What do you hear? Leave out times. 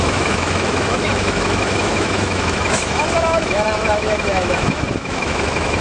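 Minibus engine running at low revs while the bus creeps forward, with a steady high whine over it. Voices of onlookers call out over the engine.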